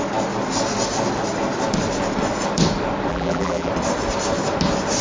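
Chalk writing on a chalkboard: faint scratching strokes with a few light taps, the sharpest about three seconds in.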